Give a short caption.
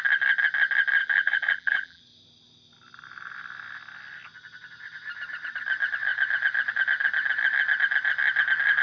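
Frog calling in long, fast pulsing trills, one after another.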